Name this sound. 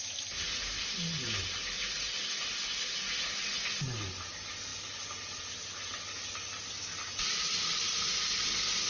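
water tap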